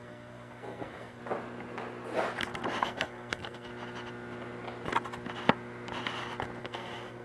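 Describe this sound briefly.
Steady electrical mains hum, with scattered faint clicks and rustles.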